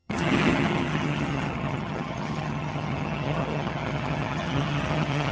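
Vehicle engine running, loud and steady with a heavy low rumble, cutting in abruptly just after the start.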